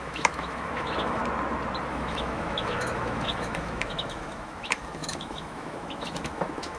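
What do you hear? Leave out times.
Grey partridge chicks peeping and the hen clucking, over many small clicks and scratches of pecking in the grit floor.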